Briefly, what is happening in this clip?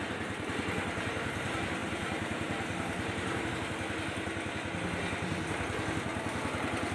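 Small single-cylinder petrol engine running steadily, driving a sago grating and pressing machine while it grates starchy pulp that drops out of the chute.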